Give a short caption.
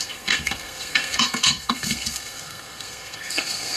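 Small steel parts clinking and clicking against the cast-iron apron housing of a Boxford lathe as they are fitted by hand.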